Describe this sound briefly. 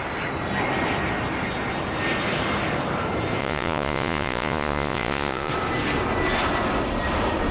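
Airbus A320 jet engines: a descending airliner with gear down passes close by, its engine noise swelling, with a faint falling whine.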